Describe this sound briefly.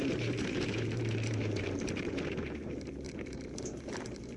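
Rear-wheel-drive Suzuki autoslalom car heard from inside the cabin, its engine revving up and dropping back again and again as it is driven hard through the course.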